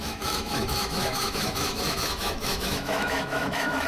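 Hand saw cutting across a thin strip of plywood clamped in a bench vise, in quick, steady back-and-forth strokes.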